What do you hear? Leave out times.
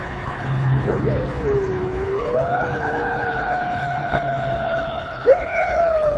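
Fire engine's siren wailing, its pitch rising quickly and falling slowly several times as the truck pulls away.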